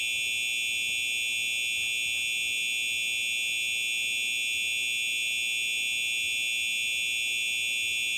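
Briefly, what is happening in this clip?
Simplex fire alarm horn-strobe sounding a continuous, steady, high-pitched alarm tone without pulsing.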